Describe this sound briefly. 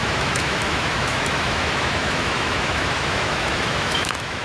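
Steady rushing of a river, with a few sharp pops from a wood bonfire.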